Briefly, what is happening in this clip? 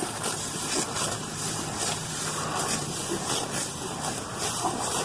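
Cow grazing tall grass.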